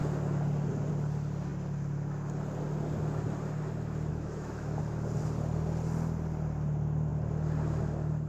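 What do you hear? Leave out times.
Small waves washing on a Lake Michigan beach, with wind on the microphone.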